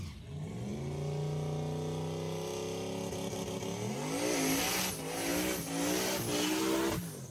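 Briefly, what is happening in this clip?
Drag race cars' engines at full throttle, pitch climbing, dropping at a gear change and climbing again. This happens in two passes.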